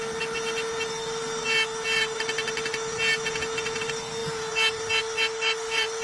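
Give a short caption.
Handheld electric engraving pen running with a steady whine while its bit scratches lines into dark stone in quick, rhythmic rasping strokes.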